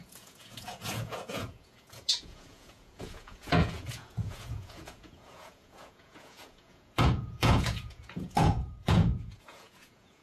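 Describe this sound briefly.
Hand tool scraping and knocking at the rotten logs of a log wall, prying off decayed wood, in irregular taps and scrapes.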